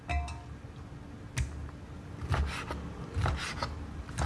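Chef's knife chopping peeled squid on a plastic cutting board: sharp knocks of the blade hitting the board, irregularly spaced, roughly one a second.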